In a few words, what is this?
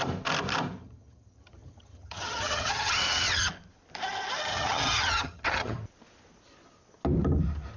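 impact driver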